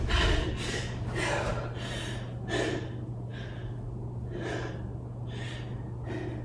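A woman breathing hard and fast from exertion, short quick breaths about two a second. A soft thump comes under half a second in as she gets down onto the carpeted floor, over a faint steady hum.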